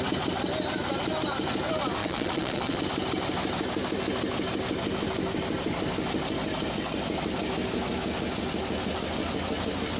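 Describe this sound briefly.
Homemade 'grandong' dump truck's engine running steadily and loud.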